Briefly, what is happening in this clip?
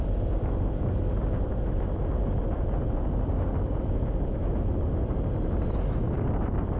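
Wind buffeting the microphone of a moving Honda PCX scooter, with the scooter's engine humming steadily underneath.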